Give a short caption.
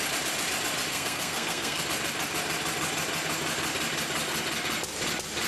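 Kubota Type CHC single-cylinder farm engine of about 1953 running on its own, a fast steady firing beat.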